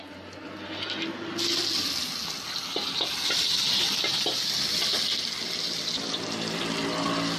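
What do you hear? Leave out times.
Hot oil sizzling loudly in a wok as sliced onion and greens are stir-fried, with a metal ladle clicking and scraping against the wok.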